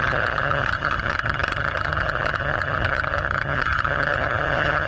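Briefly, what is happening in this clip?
IMCA Modified dirt-track race car's V8 engine running hard at racing speed. It is heard from inside the cockpit as a loud, steady drone with no let-up.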